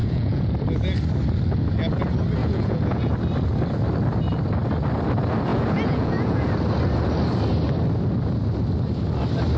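Wind buffeting the microphone on a boat's open deck, a steady low rumble, with faint voices in the background.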